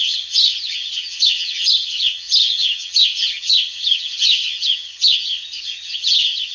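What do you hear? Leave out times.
A flock of pigeons cooing.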